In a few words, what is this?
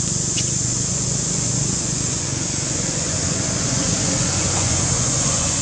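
vehicle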